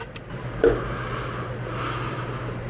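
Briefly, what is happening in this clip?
Old engine oil draining from the oil pan of a Kubota DF752 engine.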